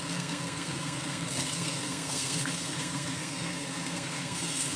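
Chopped onions, green chillies and garlic sizzling in hot oil in a frying pan as tomato pieces are dropped in. The sizzle swells louder about one and a half seconds in and again about four and a half seconds in, over a steady low hum.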